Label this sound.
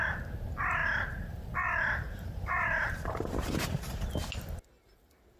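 crow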